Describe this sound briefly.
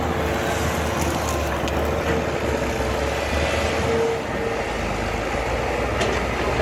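JCB tracked excavator working, its diesel engine running steadily with a constant whine over it and occasional knocks.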